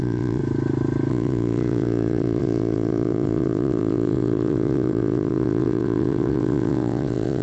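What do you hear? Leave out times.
TaoTao DB17 125cc single-cylinder four-stroke pit bike engine running steadily at riding speed.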